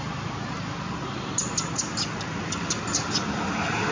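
Steady noise of road traffic, with a quick run of about ten short, high-pitched chirps in the middle. A louder vehicle sound swells near the end.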